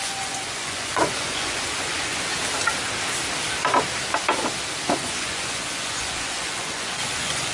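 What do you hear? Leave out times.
Bamboo poles knocking and clicking against each other as they are handled and fitted into a frame, in scattered sharp knocks, some in quick clusters.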